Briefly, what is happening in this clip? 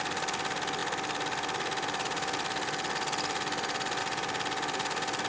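Film projector running with a steady mechanical whir, the soundtrack of an old silent film.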